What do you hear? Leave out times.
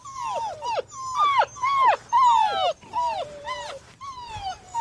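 A litter of 40-day-old German Shepherd puppies whining, a quick series of short high cries that each fall in pitch, sometimes two at once.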